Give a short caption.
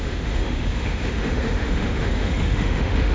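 Freight train of high-sided open-top waste cars rolling past: a steady rumble and clatter of steel wheels on the rails.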